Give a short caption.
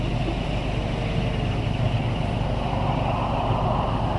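Miniature railway train running steadily along its track, heard from one of the riding cars: a continuous low rumble of the locomotive and the wheels on the rails.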